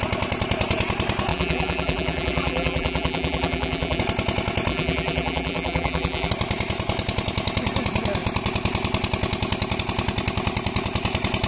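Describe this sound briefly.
Small diesel engine of a water pumpset running steadily, its exhaust giving rapid, even firing knocks as it pumps water.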